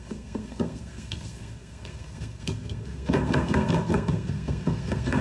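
Cloth rubbing and dabbing over a wet-painted plaster frame on a wooden table, wiping off excess paint: light scuffs and taps, sparse at first, then a quick busy run about halfway through.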